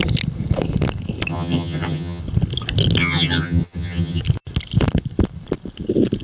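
Seawater sloshing and gurgling against a camera held at the surface, with irregular sharp clicks and knocks over a low rumble. The sound briefly cuts out twice around four seconds in as the camera goes under the water.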